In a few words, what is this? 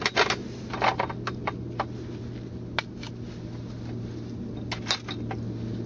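kitchen utensils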